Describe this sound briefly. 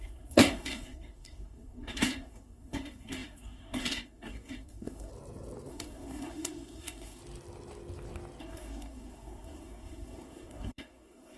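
Diced chicken frying in a metal pot.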